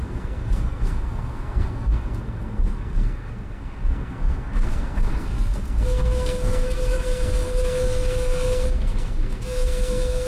Suvorovs'kyi district, Odessa, Odessa Oblast, Ukraine - Tram ride through industrial zone
16 August 2016